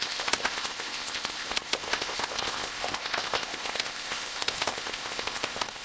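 Rain pattering: a steady hiss with many sharp ticks of drops, which cuts off suddenly near the end.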